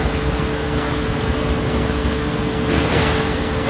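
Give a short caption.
Steady machinery hum with a constant mid-pitched tone.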